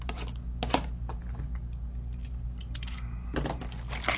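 Hands unwrapping a sealed trading-card box: scattered clicks and taps of plastic wrap and cardboard, growing into a dense crinkle near the end, over a steady low hum.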